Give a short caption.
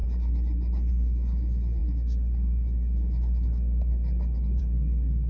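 Coloured pencil scratching over paper in short, repeated shading strokes, under a steady low hum.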